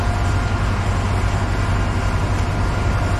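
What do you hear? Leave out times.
Steady machinery hum in a ship's machinery space.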